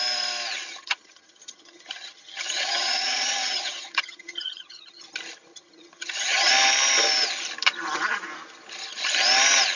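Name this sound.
sewing machine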